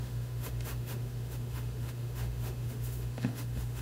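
Pencil scratching faintly on paper in short, irregular strokes as a small oval is drawn.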